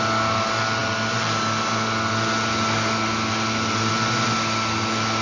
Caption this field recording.
Leaf blowers in the park... what a useless job. Zoom H2 recorder internal mics.